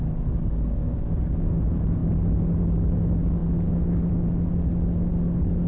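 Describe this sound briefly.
Renault Twingo's 1.2-litre four-cylinder engine heard from inside the cabin under hard track driving.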